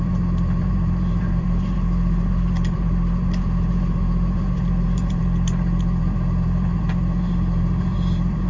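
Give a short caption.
Box truck's engine idling, a steady low drone heard from inside the cab, with a few faint clicks.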